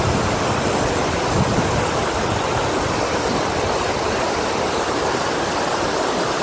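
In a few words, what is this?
ambient noise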